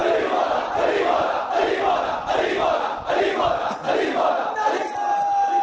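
Large crowd of men shouting a slogan together in repeated rhythmic bursts, about four shouts every three seconds. Near the end a single steady held tone rises above the crowd.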